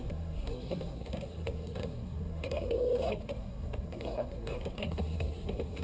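Hand-operated engine primer plunger of a Cessna 152 being pumped to prime the cold engine before start, with scattered clicks and a brief squeak about two and a half seconds in, over a steady low hum.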